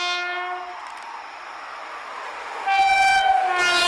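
Electric locomotive horn of the Mumbai Rajdhani Express as the train approaches at speed. A long blast at the start, then about three seconds in a higher note followed by a lower one that drops in pitch as the locomotive passes. The rush of the passing train builds near the end.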